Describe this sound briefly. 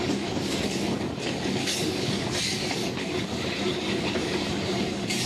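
MEMU electric multiple-unit train running along the track, heard from its open doorway: a steady rumble of wheels on rails with irregular sharp clacks, under a low hum that wavers in pitch.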